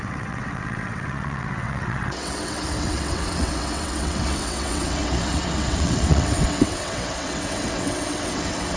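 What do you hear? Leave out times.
Wood-Mizer LT40 Wide bandsaw mill at work: its engine runs steadily while the self-feeding saw head carries the band blade through an oak cant.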